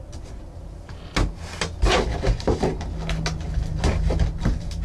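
Hands handling trading cards and packs on a tabletop: a few sharp knocks and clicks with scraping and rustling between them.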